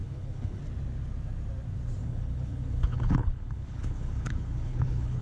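Ferry's engines running as a steady low drone, with a few short knocks and clicks about halfway through.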